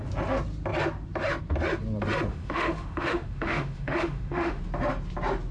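Wood being sanded by hand: steady back-and-forth rasping strokes, a little over two a second, over a low steady hum.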